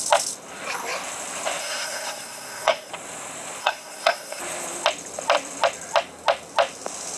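Sharp knocks of a hand tool striking a workpiece, about eleven in all: two at the start, then a run that quickens toward the end.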